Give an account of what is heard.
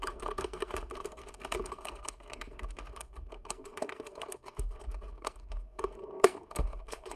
Sound effects > Objects / House appliances
GAMEMisc-Blue Snowball Microphone Desktop Pinball, Being Played Nicholas Judy TDC
Desktop pinball being played.
desktop, Blue-Snowball, pinball, Blue-brand, play, foley